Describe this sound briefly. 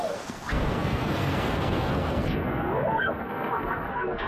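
Ocean surf breaking and washing through foam, with wind buffeting the microphone.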